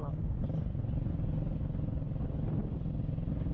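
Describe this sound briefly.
Motorcycle engine running steadily at road speed, with wind rushing over the microphone.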